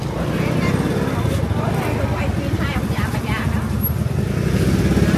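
A small motorbike engine running at low speed close by, growing louder near the end as it comes nearer, over faint market chatter.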